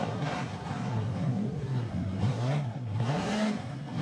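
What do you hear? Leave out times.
Rock bouncer buggy's engine revving hard in repeated bursts of throttle, the pitch climbing and dropping again and again.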